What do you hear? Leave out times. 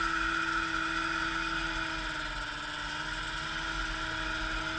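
1979 Arctic Cat El Tigre 6000 snowmobile's liquid-cooled Suzuki 440cc two-stroke engine running under way, its note rising and falling as the throttle is worked.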